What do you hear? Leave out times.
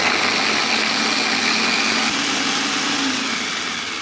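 A few short knocks of kitchen things being handled.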